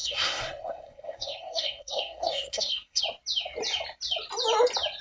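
A bird chirping over and over: short, high, falling chirps at about three a second, starting about a second in and stopping near the end.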